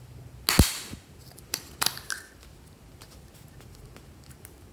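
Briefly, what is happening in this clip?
Scissors snipping through lip balm and lipstick sticks, a dozen or so separate crisp snips and clicks with pauses between.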